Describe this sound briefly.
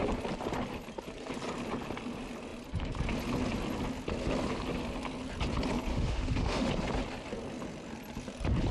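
Mountain bike descending a rough trail: continuous rolling noise from the tyres with frequent knocks and rattles as the bike hits bumps.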